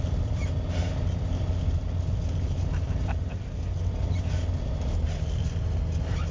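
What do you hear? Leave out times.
Propeller engine of a taildragger ultralight running steadily while the aircraft rolls along a grass strip, heard from inside the cockpit.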